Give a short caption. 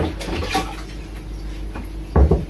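Scattered small knocks and clicks with light water drips as things are handled in and around an aquarium during cleaning, over a faint steady hum.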